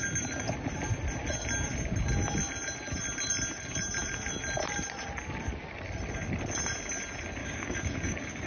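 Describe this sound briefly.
Mountain bike ridden over a dirt singletrack: knobby tyres rolling on dirt, and the bike rattling and knocking irregularly over the bumps.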